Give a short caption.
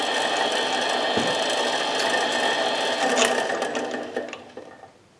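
Small benchtop lathe running steadily while a twist drill in the tailstock bores the center hole in a pure-grade titanium workpiece.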